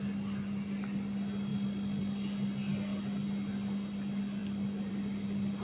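A steady low hum over faint even room noise, unchanging throughout.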